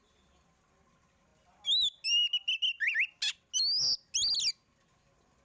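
Oriental magpie-robin (kacer poci) singing. About one and a half seconds in, it gives a loud burst of clear whistled notes lasting about three seconds: a run of quick repeated notes, a couple of sharp clicks, then sliding whistles that rise and fall.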